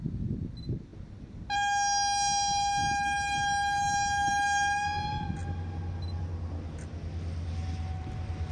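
Locomotive EGM 64-0962-2 sounding one loud, steady horn blast of about four seconds as it brings a long passenger train in, the blast starting suddenly about one and a half seconds in. After the horn, the low steady drone of the approaching locomotive's engine.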